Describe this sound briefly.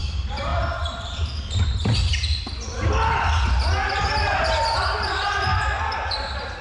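Volleyball players calling and shouting to each other, their voices echoing in a large sports hall, with sharp slaps of hands on the ball and the ball striking the floor now and then, over a steady low hum.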